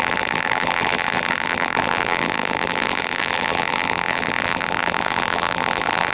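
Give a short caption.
Jet airliner engines heard from outside.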